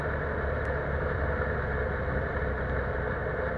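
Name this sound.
ATV engine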